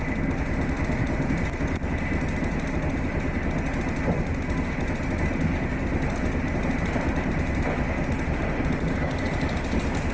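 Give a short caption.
Inside the carriage of an electric commuter train (elektrichka) that is running: a steady rumble and rattle from the carriage and wheels, with a faint high whine held on one pitch.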